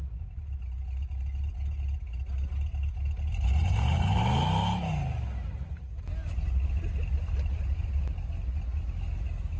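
Square-body Chevy K5 Blazer's engine revving while its tyres spin and churn through deep snow, the truck dug in and stuck. About halfway through, the revs climb and fall once, with a burst of tyre-and-snow noise.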